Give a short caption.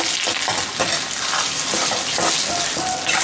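Dried chili flakes sizzling and frying in hot canola oil in a steel wok, stirred with a metal ladle that scrapes and clicks against the pan now and then.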